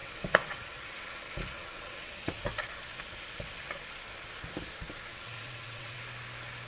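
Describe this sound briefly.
A metal spoon tapping and scraping against a frying pan while a block of instant noodles is turned in hot water.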